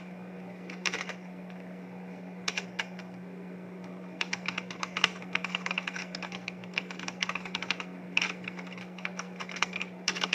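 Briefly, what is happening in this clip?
Typing on a backlit mechanical keyboard.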